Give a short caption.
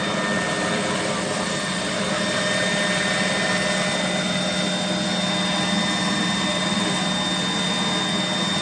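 Scale radio-controlled model helicopter running: a steady engine whine over rotor noise, continuous, swelling and easing slightly as it moves.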